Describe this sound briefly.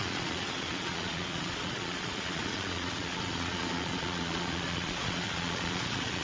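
Steady running noise of CNC lathes with automatic bar feeders: an even hiss over a low hum.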